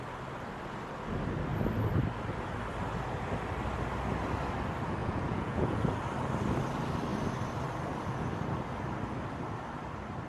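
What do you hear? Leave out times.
A car driving along the road: steady tyre and road noise with low engine rumble.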